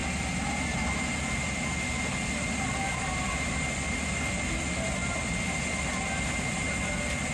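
Steady, even cabin noise inside a Boeing 777-300ER airliner, with a thin high whistle held throughout.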